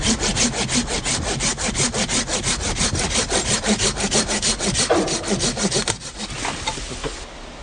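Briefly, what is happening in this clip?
Hand saw cutting through a walnut branch.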